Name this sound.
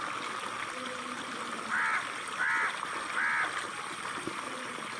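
animal call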